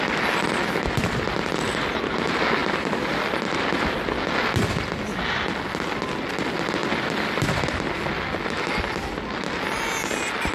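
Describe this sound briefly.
Fireworks display.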